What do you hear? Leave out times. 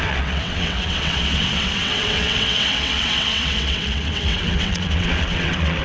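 Race car engine heard from onboard, running hard lap after lap on a short oval.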